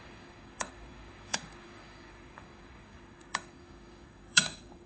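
Four sharp clicks of a hard-boiled egg and fingers knocking against a glass mixing bowl as the egg is rolled in thick batter by hand, the last click the loudest. A faint steady hum runs underneath.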